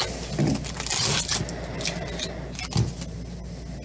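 Foil wrapper of a 2012 Panini Cooperstown baseball card pack crinkling and being torn open. It comes as a string of short crackles and rips, busiest about a second in.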